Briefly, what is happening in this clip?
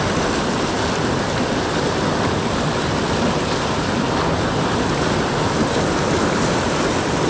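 Small, fast river running over rocks in whitewater riffles: a steady rushing of water.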